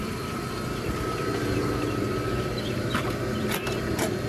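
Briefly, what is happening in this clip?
Pool filter pump motor running with a steady hum.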